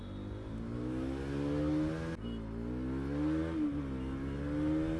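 Motorcycle engine accelerating up through the gears: its pitch climbs, drops sharply at a gear change about two and a half seconds in, climbs again, eases off briefly near four seconds, then rises once more.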